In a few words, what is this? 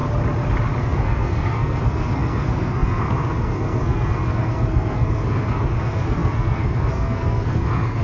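diesel locomotive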